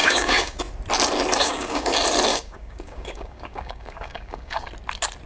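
Wide starch noodles coated in chili-oil sauce being slurped into the mouth: a short slurp, then a longer one of about a second and a half. After that come wet chewing and mouth clicks.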